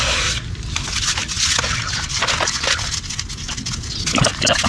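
Hands packing wet hydraulic cement into a crack in a concrete pool wall: soft scraping with scattered clicks, then a busy run of loud, sharp smacks starting about three and a half seconds in.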